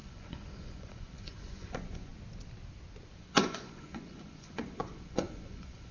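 Motorcycle flywheel being jiggled and twisted by hand onto the crankshaft and starter clutch, giving several sharp clicks and knocks over a low rumble of handling. The loudest knock comes about three seconds in.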